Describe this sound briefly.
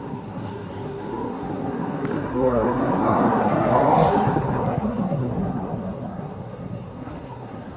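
A passing engine.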